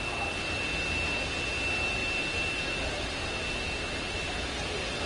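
Steady room noise: a low rumble with a thin, constant high-pitched whine over it, unchanging throughout.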